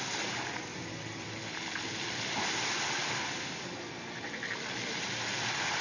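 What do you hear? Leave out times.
Water jets of a lit fountain spraying and splashing down onto a lake.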